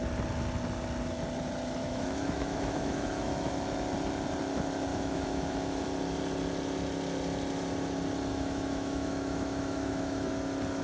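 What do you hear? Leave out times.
Jet boat's stroked 454 big-block Chevy V8 running hard through open exhaust headers, holding a steady high rpm.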